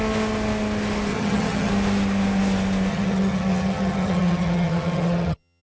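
Fiat 124 Coupe race car's twin-cam four-cylinder engine heard from inside the cabin at high revs, with road and wind noise; its note falls slowly as the car slows from top speed. The sound cuts off suddenly about five seconds in.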